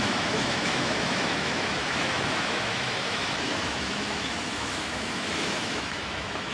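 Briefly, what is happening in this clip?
Sea waves washing onto the beach.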